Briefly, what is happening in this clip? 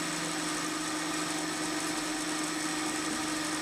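A click.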